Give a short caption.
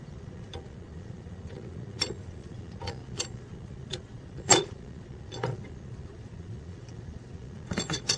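Metal clanks and clinks from the rusty steel lever and latch of a hand-throw railroad switch stand as the lever is worked free and lifted.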